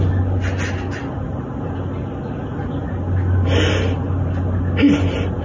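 Close-up breathing and soft handling sounds as fingers stroke a rooster's face, with a few short breathy hisses and one short, sharp grunt-like sound with a falling pitch about four and a half seconds in.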